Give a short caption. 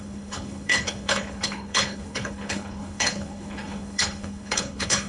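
A dozen or so sharp metal clinks and clacks at uneven intervals as a socket lug wrench is fitted onto and turned on the wheel nuts of a car's alloy wheel.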